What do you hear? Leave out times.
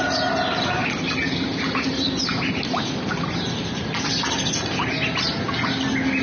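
Duckling peeping: many short, high, falling peeps scattered throughout, over a faint steady low hum.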